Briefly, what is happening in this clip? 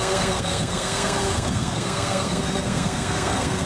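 SONGBIRD VTOL drone's four propellers running steadily as it hovers just above the ground: a constant buzz under a high whine that wavers slightly in pitch.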